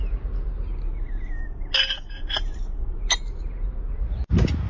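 Stainless steel D shackles clinking as they are handled: a few short, bright metal clicks about two to three seconds in, over a low rumble of wind on the microphone.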